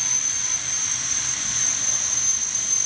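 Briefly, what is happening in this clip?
JIH-AUTO18DTS automatic drilling-tapping-sawing machine running, its spindles drilling into a metal profile: a steady loud hiss with a thin high whine over a faint low hum.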